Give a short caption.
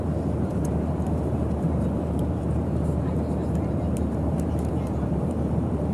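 Steady airliner cabin noise from the engines and the air rushing past: an even low rumble with a hum underneath that does not change. A few faint ticks and murmurs sit on top of it.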